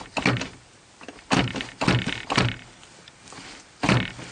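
Center punch marking bolt-hole positions on a metal casting: about six sharp knocks, unevenly spaced, with a longer gap before the last one near the end.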